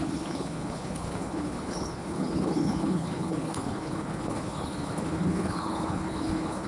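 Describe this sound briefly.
Small birds chirping and singing over a low, steady rumble, with a few sharp taps here and there.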